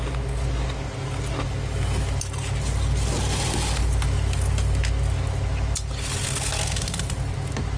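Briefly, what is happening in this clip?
Gloved hand scraping and scooping loose freezer frost: soft crunching and scraping, with louder crunches now and then. A steady low hum runs underneath.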